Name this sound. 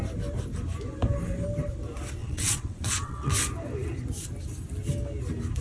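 paper rubbing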